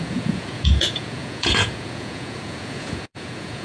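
Two short clusters of clicks and knocks, about a second in and again just under two seconds in: a rubber brayer and sheets of paper handled on a tabletop.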